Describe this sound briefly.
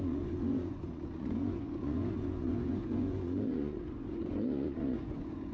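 Dual-sport motorcycle engine running on a dirt trail under constantly changing throttle, its pitch rising and falling, with occasional knocks and clatter from the bike.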